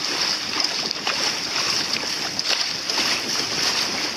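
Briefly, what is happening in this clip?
Wind buffeting the microphone over the rush of choppy sea water against a small sailboat's hull under sail.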